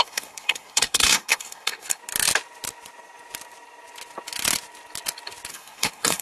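Flat-blade screwdriver prying the inner gear out of an old Spicer locking hub: a scatter of sharp metal clicks and short scrapes as the blade works against the steel parts.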